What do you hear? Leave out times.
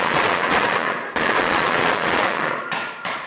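Rapid rifle fire in long dense bursts.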